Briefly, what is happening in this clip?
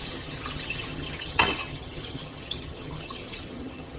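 A glass of water poured into a hot kadai of spiced chicken and potatoes, splashing and hissing as it hits the masala.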